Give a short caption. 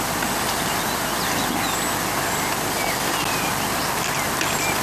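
Steady, even hiss of background noise, with a few short high chirps and small clicks over it.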